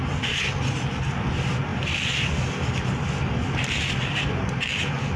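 Hand pressing and turning an egg-dipped chicken half moon in dry crushed biscuit crumbs on a steel plate: five or six short, soft crumbly rustles, over a faint steady hum.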